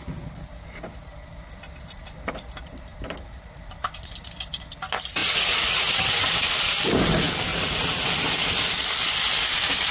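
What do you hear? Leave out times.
Water simmering in a pan, with scattered clinks of a metal mesh skimmer against the pan as cucumber slices are blanched.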